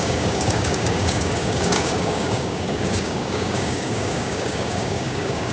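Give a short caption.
Steady rumbling machine noise of a deep subway station, heard while riding its long escalator down, with a few faint clicks.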